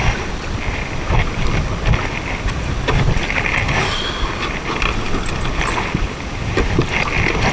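Kayak paddle strokes: the blade dipping and splashing in the lake water, a splash about every three and a half seconds, with a few short knocks and a steady low rumble of wind on the microphone.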